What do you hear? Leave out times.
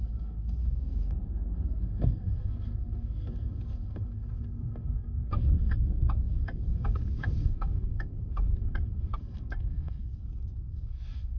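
Car driving on a highway, heard from inside the cabin: a steady low rumble of engine and road.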